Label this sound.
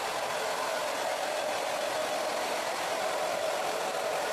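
hair dryer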